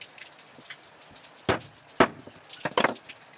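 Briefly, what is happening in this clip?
Large kitchen knife chopping raw chicken into pieces on a wooden chopping board.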